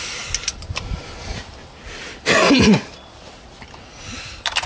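A person coughs once, loudly, about two and a half seconds in, amid a few light clicks and knocks.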